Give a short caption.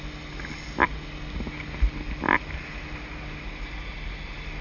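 Wind buffeting a camera microphone hung from a parasail harness, a steady low rumble under a faint even hum.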